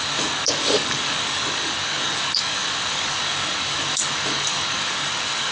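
Three sharp computer mouse clicks, about two seconds apart, over near-silent room tone.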